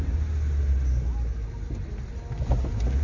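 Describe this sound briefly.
A car driving slowly: low engine rumble and road noise, the engine note rising and falling as it moves along.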